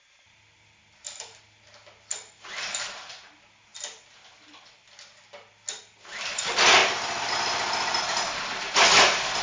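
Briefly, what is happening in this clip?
Small gasoline engine of a homemade 12 V generator, coupled to a car alternator, being started for the first time.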